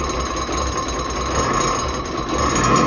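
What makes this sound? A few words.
diesel engine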